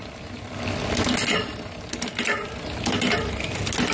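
Bicycle drivetrain on a repair stand: the chain running over the rear cassette as the cranks turn, with the loud rear hub ticking, and a run of sharp clicks from about a second in as the SRAM rear derailleur shifts the chain across the cogs. The shifting now lands cleanly, the cable tension dialed in at the barrel adjuster.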